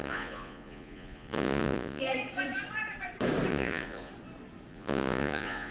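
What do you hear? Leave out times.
Fireworks going off outside.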